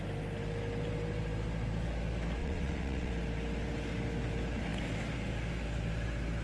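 Engine and road noise heard from inside a moving microbus: a loud, steady low drone.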